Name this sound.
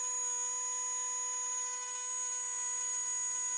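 trim router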